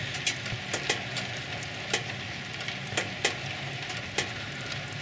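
Wood fire crackling with irregular sharp pops, a few a second, over a steady hiss, as wood gas burns in small jets from the holes of a tin can charring wood into biochar.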